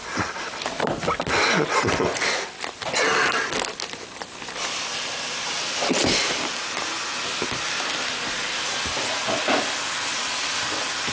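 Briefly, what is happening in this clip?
A cat wrestling a toy mouse against upholstered furniture.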